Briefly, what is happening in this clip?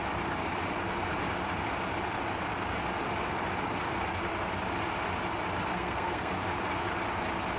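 KiHa 185 diesel railcar pulling in, its wheels and brakes giving a long high squeal as it slows, over the rumble of its diesel engine.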